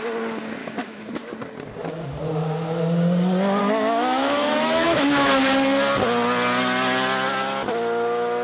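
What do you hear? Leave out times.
Formula 3000 single-seater race car's engine accelerating hard, its pitch climbing through each gear and dropping back at every upshift, about half a dozen shifts in all.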